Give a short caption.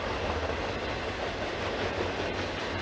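Double-stack intermodal container train passing at speed: a steady rumble of the well cars rolling on the rails, with rapid clickety-clack of wheels over rail joints.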